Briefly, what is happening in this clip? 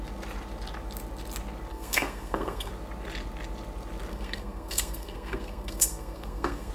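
Close-up eating sounds of a ripe East Indian mango bitten into whole: scattered wet bites, clicks and squishes of the juicy flesh and skin at the mouth, with a faint steady hum underneath.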